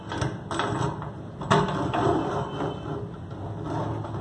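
Flexible supply hoses and metal fittings of a single-lever kitchen mixer tap being pushed through the tap hole in a granite countertop, knocking and scraping against the stone and the steel sink, with a few sharp clicks in the first two seconds.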